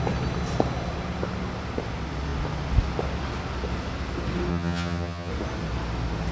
Mitropoli, Corfu, Greece - Mitropoli Square - Πλατεία Μητρόπολης
Locals are talking while street constructions are taking place near them.
Kerkira, Greece, 1 April 2019